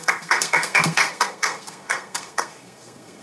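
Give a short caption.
Thin applause from a small audience.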